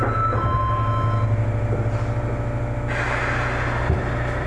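Inside a Sendai Subway 1000 series car standing still at a platform: a steady low hum from the train's equipment, a hissing rush that comes in about three seconds in, and a single sharp thump a second later.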